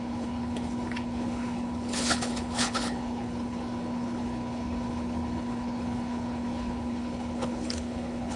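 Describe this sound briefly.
Steady low hum of a running kitchen appliance.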